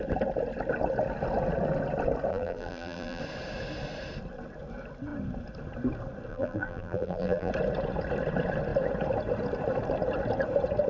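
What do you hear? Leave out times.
Scuba diver breathing through a regulator underwater.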